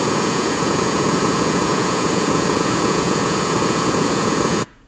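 Pink noise test signal played full range through an Audio System XM 165 Evo mid-bass speaker for a frequency-response measurement: a steady rushing hiss that cuts off suddenly about four and a half seconds in.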